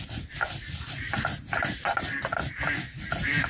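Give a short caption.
Spices being ground into paste on a Bengali shil-nora, a stone roller worked back and forth over a flat grinding slab: repeated gritty scraping strokes with short clicks as dry chilies, cumin seed, ginger and whole garam masala are crushed.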